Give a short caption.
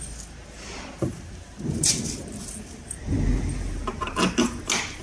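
Irregular clinks, knocks and short rustling sounds of hands-on work with parts and tools.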